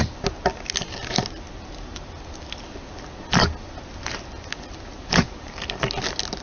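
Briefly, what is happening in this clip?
Translucent slime packed with small coloured beads, handled by hand.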